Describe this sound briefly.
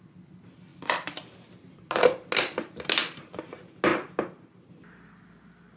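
Plastic locking lid of a glass food container being pressed on and its clip tabs snapped shut.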